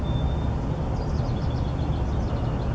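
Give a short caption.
Steady low rumble with birds chirping over it.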